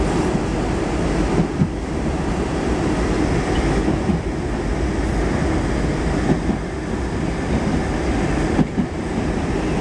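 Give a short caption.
81-765.2 metro train running at speed, heard from inside the passenger car: a steady, loud rumble of wheels on rails, with irregular clacks over rail joints.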